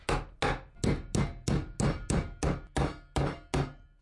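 Hammer striking a star-nut setting tool, driving a star nut down into a bicycle fork's steerer tube held in a bench vise: a steady run of sharp strikes, about three a second, each ringing briefly.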